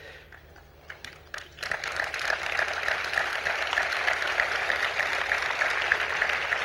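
Audience applauding. A few scattered claps come first, then steady applause sets in about one and a half seconds in.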